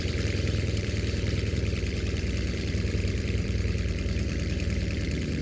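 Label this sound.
car engine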